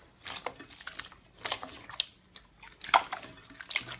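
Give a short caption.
Slime being squeezed and pressed by hand, giving repeated clusters of small wet squelches and crackling pops.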